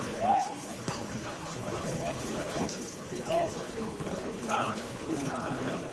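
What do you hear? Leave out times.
Voices on a football ground, with players calling out across the pitch and spectators talking nearby, over a steady patter of rain.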